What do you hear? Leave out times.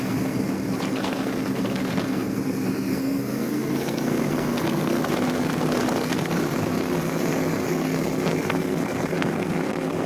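Motorboat engine running steadily at speed.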